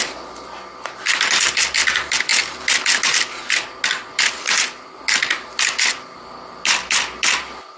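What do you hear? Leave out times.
Typing on a computer keyboard: runs of rapid key clicks in bursts, with short pauses between them.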